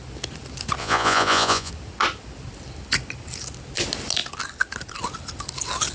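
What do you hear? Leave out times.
Handling of a plastic slime squeeze bottle and thick slime.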